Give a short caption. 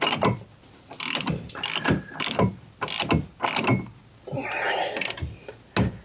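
Hand ratchet tightening a brake caliper bracket bolt.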